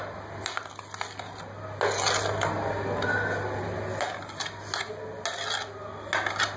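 A spoon scraping cut potato sticks off a plate into a steel bowl: a string of sharp, scattered clinks of spoon, plate and bowl as the potatoes drop in.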